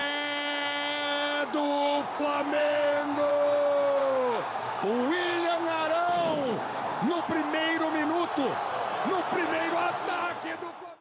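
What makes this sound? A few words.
commentator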